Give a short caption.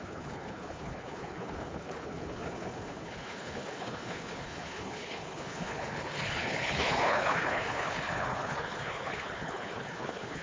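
Steady heavy rain falling.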